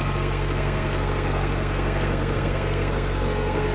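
Hitachi UH035 excavator's diesel engine idling steadily.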